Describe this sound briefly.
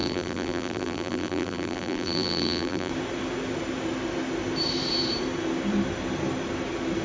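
CNC lathe's live milling tool in a WTO driven tool holder cutting a hardened 60 HRC steel pin: a steady machine hum.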